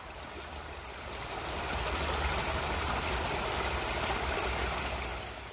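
Steady rush of water from a small waterfall, growing louder about one and a half seconds in and easing off near the end, over a low rumble.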